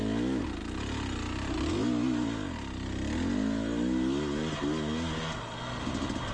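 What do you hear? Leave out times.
Husqvarna TE250i two-stroke fuel-injected dirt bike engine being ridden on singletrack. Its pitch rises and falls over and over as the throttle is opened and closed, with a few brief drops in level along the way.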